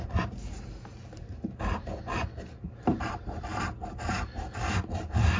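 A metal coin scraping the latex coating off a paper lottery scratch-off ticket: irregular rasping strokes, with one sharper click about two and a half seconds in.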